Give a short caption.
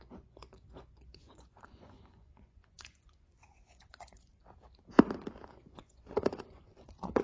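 A person chewing and crunching mouthfuls of thick clay-and-chalk porridge.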